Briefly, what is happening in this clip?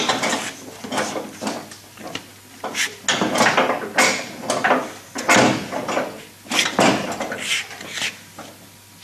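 Irregular clanks, knocks and scrapes of metal parts being handled, from work on a steel snowplow frame and its hydraulic ram.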